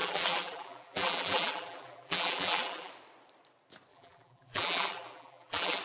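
Gen 1 Arex Delta 9mm pistol fired eight times: three quick double taps about a second apart, then two single shots about a second apart. Each shot is a sharp crack that trails off in a long echo.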